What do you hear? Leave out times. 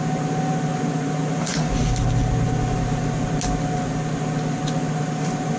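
Steady room hum with a thin high tone, and a few faint clicks as a small revolver grip panel is handled and wiped with a cloth.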